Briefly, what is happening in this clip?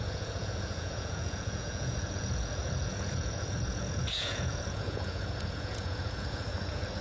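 Night insects trilling steadily in a high, thin tone over a low rumble.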